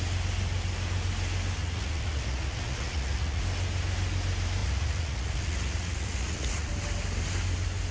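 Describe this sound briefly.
Wind buffeting the microphone in a heavy, steady rumble over rushing, splashing water on open choppy water.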